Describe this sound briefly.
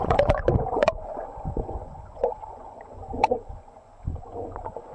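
Muffled sloshing and gurgling of lake water heard through a camera held just under the surface, swelling and fading with the waves, with frequent sharp knocks and taps against the camera.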